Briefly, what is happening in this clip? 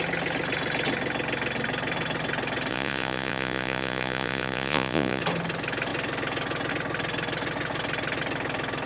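Kubota loader tractor's diesel engine starting.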